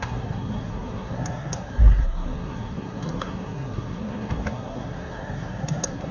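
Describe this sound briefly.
Scattered sharp clicks of a computer mouse and keyboard in use, a dozen or so at uneven gaps.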